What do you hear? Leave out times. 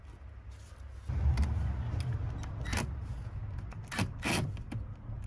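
Cordless ratchet working a bolt on the air filter housing.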